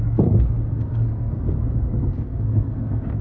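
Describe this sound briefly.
Steady low rumble of a car driving, engine and tyre noise heard from inside the cabin.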